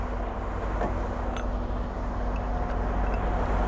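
Semi-truck tractor's diesel engine idling steadily, with a few light clicks as the coiled air lines are handled.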